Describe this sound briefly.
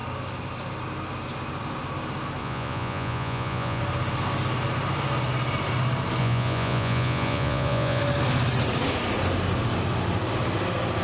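Class 66 diesel locomotive's two-stroke V12 engine running steadily as it hauls a loaded aggregate freight train toward and past, growing louder as it nears.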